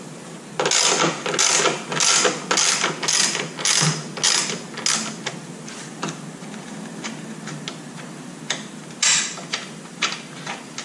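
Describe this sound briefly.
Socket ratchet clicking in runs of strokes as a half-inch socket backs out two bolts.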